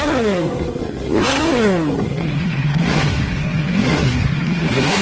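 Two sport-bike engines revved in turn, first an inline-four with an Akrapovic exhaust, then a Ducati Panigale V4. Each throttle blip rises sharply in pitch and falls back to idle: two big revs, a short steady idle, then several quicker blips.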